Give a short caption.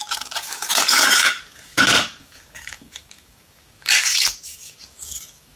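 Hands unpacking a small cardboard box of brow styling soap: scattered sharp clicks and tearing and rustling of the packaging.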